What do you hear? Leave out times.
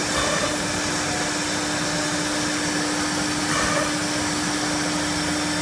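Four-spindle wood CNC router (SA-1325W) running and cutting a wood board sheet.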